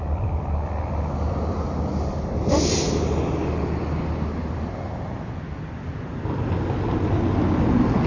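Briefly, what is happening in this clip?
Road traffic.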